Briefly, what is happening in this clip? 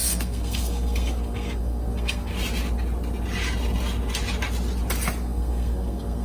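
A steady low electrical hum with a few faint clicks and rustles.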